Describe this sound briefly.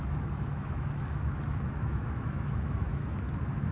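Outdoor ambience in a park.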